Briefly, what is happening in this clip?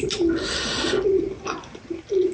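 Close-miked chewing of noodles with the mouth closed: wet mouth clicks and smacks, with a few short low sounds from the throat as she swallows.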